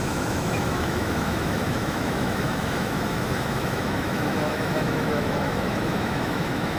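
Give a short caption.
Steady rushing of a swollen, muddy river running fast over rocks and gravel bars.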